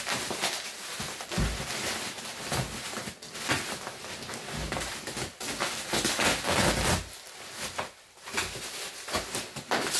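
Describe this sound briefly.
Bubble wrap and plastic packing rustling and crinkling as it is pulled and pushed around inside a cardboard box, in uneven bursts, with a few dull knocks.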